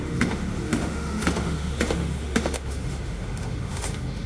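Scissors snipping and cutting through plastic packaging wrap, with irregular sharp snips and crackles over a steady low rumble.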